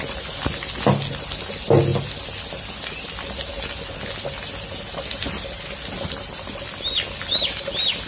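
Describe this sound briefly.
Steady sizzling hiss of chicken frying in a pan, broken by a few sharp knocks of a utensil against the pan, two of them deeper clanks.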